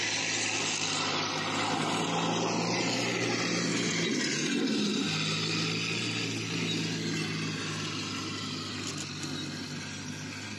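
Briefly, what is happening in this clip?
3D-printed 1/6-scale RC M3 half-track driving: its drive motors and gearbox whine steadily, the pitch rising and falling as the throttle changes.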